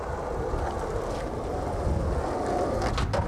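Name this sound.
skateboard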